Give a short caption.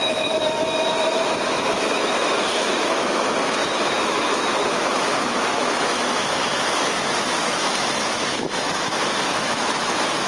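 Alstom Citadis tram rolling past close by and pulling away.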